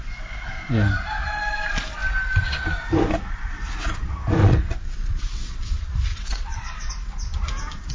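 Rooster crowing once, one long call starting about a second in, with a couple of dull knocks after it.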